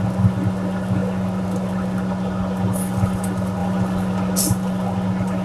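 A steady low hum, with a brief hiss a little before four and a half seconds in and a few faint ticks.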